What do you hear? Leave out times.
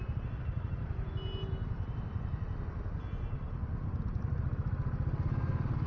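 Motorcycle engine running at low speed in slow traffic, with a rapid, even low pulse.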